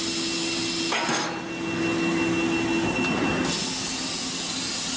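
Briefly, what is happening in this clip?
Bystronic Bystar 3015 CNC laser cutting machine cutting steel sheet.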